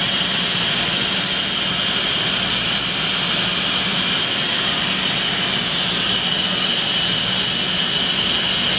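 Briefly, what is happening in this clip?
CNC twin-spindle vertical lathe (Okuma & Howa 2SP-25HG) running with its spindle at high speed, about 3000 RPM: a steady high whine over a low hum, unchanging throughout.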